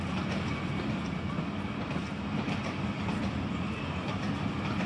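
Passenger train coaches rolling past as the express pulls out of the station: a steady rumble of wheels on the rails with faint clicking.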